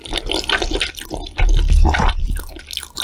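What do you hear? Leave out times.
Close-miked chewing and crunching of spicy sauced mushrooms, wet mouth sounds in rapid bursts.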